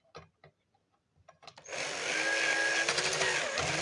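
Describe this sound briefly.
Bosch cordless drill/driver driving a bolt into an e-bike battery mounting plate, running in three bursts.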